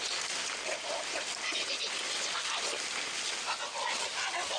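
People making excited, animal-like wordless cries and grunts, over a steady hiss full of sharp crackles.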